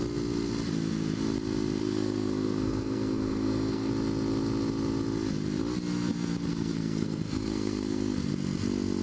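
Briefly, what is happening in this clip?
Kawasaki KLX250SF's single-cylinder four-stroke engine running through a Muzzy aftermarket exhaust while riding.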